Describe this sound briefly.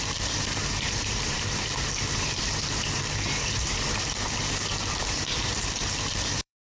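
Sliced onions sizzling and crackling in hot oil in a nonstick wok, stirred with a spatula.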